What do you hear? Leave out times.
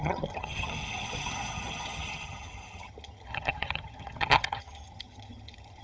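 Scuba diver breathing through a regulator underwater.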